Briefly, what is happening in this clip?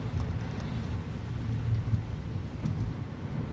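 Steady low rumble of a car driving on a wet highway, heard from inside the cabin: tyre and road noise.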